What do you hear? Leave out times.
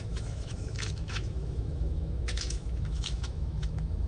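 Clear plastic comic-book bags crinkling as the bagged comics are handled and swapped.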